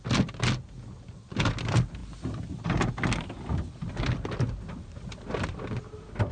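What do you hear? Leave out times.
Belanger tunnel car wash heard from inside the car.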